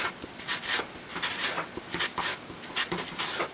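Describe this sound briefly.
A plastic scraper pressed and rubbed along a split barley straw on a wooden cutting board to flatten it.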